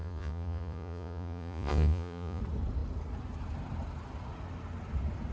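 A car door being shut: one sharp thump about one and a half seconds in. Around it are a few small clicks and a steady low rumble of handling and outdoor noise as the person climbs out and walks away from the car.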